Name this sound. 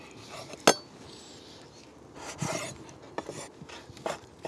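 knife chopping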